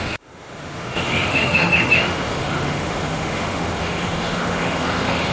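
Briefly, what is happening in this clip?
Woodland birdsong: several birds chirping, with quick runs of rapid notes, over a steady low hum.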